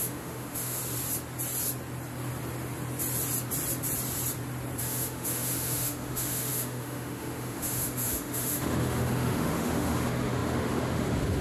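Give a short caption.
Compressed-air paint spray gun hissing in repeated short bursts as the trigger is pulled and released while spraying primer, over a steady mechanical hum.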